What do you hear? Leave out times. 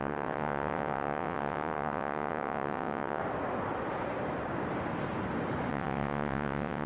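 Airliner jet engines running loud and steady.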